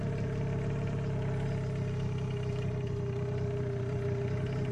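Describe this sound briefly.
Hidea 15 hp outboard motor running steadily, driving an inflatable boat along.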